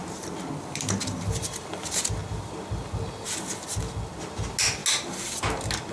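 Click-type torque wrench set to 80 being pulled on the cylinder head bolts: scattered short clicks and scrapes of the wrench and socket, with a louder double click about four and a half seconds in.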